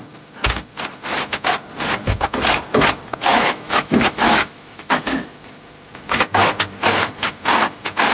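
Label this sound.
tool scraping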